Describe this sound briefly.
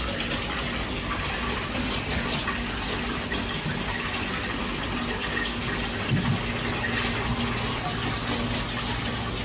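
Steady rushing background noise.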